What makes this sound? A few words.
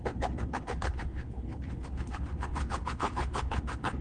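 knife cutting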